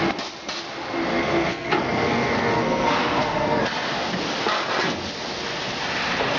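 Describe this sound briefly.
Jandi's GF-R1011E/SVA servo-drive plastic bag-on-roll making machine running: a steady, loud mechanical clatter of rollers and the sealing and cutting units. A few sharp knocks stand out while the automatic winder changes rolls.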